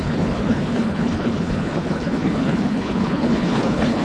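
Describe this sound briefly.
Kalka–Shimla narrow-gauge toy train running steadily, heard from inside the coach as it passes through a tunnel: a loud, even running noise with a strong low rumble.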